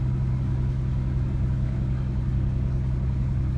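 Studebaker pickup truck engine idling with a steady low hum, heard from inside the cab.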